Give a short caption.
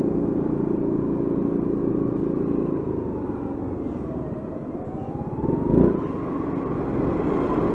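An emergency-vehicle siren wailing.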